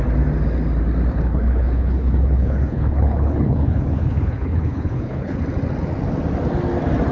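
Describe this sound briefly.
John Deere 8760 articulated tractor's six-cylinder turbocharged diesel running steadily as it drives slowly across gravel.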